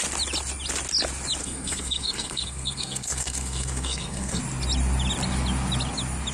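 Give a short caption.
Chicks peeping steadily while they peck crumbs off a leaf, with scattered sharp taps.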